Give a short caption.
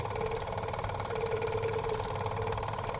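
Steady mechanical whirring with a rapid, even clicking running through it, held at an even level.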